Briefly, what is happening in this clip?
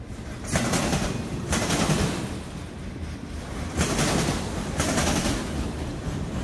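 Freight train of autorack cars rolling past.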